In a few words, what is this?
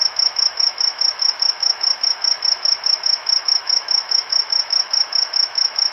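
cricket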